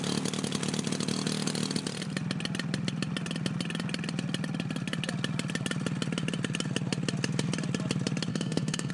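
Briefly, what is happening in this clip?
DA150 twin-cylinder two-stroke petrol engine of a large model aircraft running steadily.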